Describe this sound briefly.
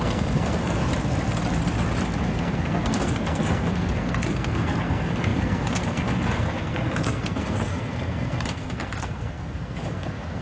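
Diesel engine of a miniature park railroad locomotive running steadily as the train pulls past, with clicks and rattles from the cars on the track. It grows fainter as the train moves away.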